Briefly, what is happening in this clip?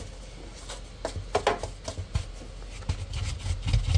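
Bristle brush scrubbing dust off a speaker's rubber woofer surround and frame in repeated short strokes, with a few sharp taps.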